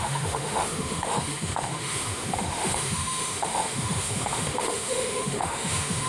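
Small fish frying in a metal kadhai, sizzling steadily, while a flat metal spatula scrapes and clinks against the pan in irregular strokes as it stirs them.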